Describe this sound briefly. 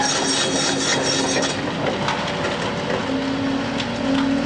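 Diesel engines of two Hyundai hydraulic excavators running steadily. Over them, scrap metal and rebar rattle and clatter as the sorting grab drops and works it in a steel roll-off container.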